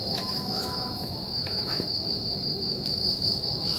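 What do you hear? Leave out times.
A steady high-pitched insect trill, as of crickets, running unbroken, with a few faint handling knocks.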